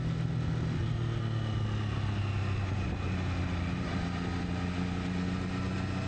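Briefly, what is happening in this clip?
Triumph Street Triple 765 Moto2 Edition's three-cylinder engine heard from the rider's seat, unsilenced 'raw' sound, while riding.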